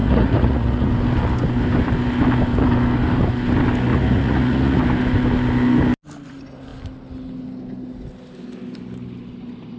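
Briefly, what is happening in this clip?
Inflatable boat's motor running steadily under way, with wind on the microphone.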